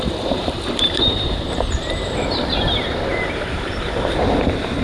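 Outdoor bankside ambience: a steady low background rumble with a few faint bird calls. One sharp click about a second in.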